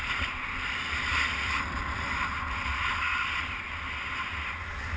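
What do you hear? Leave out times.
Wind buffeting an action camera's microphone while skiing downhill, with the steady hiss of skis sliding over packed snow.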